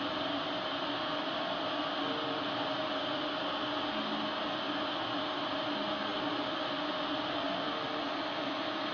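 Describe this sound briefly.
Epilog Mini 24 CO2 laser cutter running while it cuts 3 mm wood: a steady fan-like whir from the machine.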